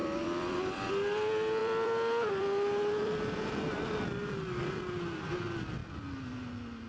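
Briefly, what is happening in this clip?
Superbike engine at race pace.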